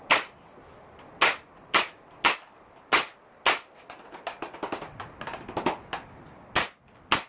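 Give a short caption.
Pneumatic nail gun firing nails into the wooden frame joints: about ten sharp shots at uneven intervals.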